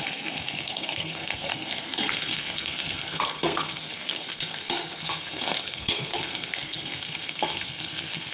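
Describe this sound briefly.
Chopped onions sizzling in hot oil in a pan while a metal spoon stirs them, clicking and scraping against the pan over a steady frying hiss.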